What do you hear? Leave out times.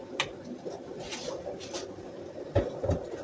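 Thick blended tomato salsa poured from a glass blender jar into a ceramic bowl, faint.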